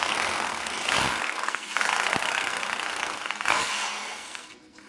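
Makita HR2630J SDS-plus rotary hammer drilling into a wall in hammer-drill mode: a fast hammering rattle over the motor, easing off briefly twice, and stopping near the end.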